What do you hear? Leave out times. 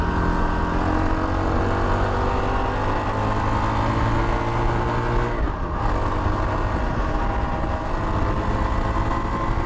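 KTM 525 XC quad's single-cylinder four-stroke engine running under way, its revs rising and falling several times as the throttle is worked.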